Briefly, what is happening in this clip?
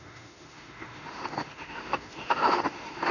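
Stone pestle stirring fast round a stone mortar of oily herb sauce.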